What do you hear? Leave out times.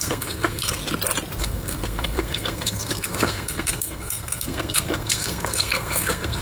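Chopsticks clicking and scraping against a glazed ceramic bowl, with many sharp irregular clicks, alongside the mouth sounds of chewing green chili peppers and braised pork belly.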